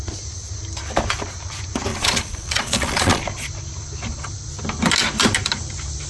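Scattered clicks and knocks of tools and a tool case being handled, then the metal drawer of an old Craftsman tool chest sliding open in the second half, over a steady low hum.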